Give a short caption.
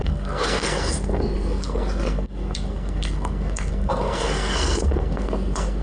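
A person eating chicken, rice and curry by hand close to the microphone: irregular chewing and biting, with several louder bites standing out.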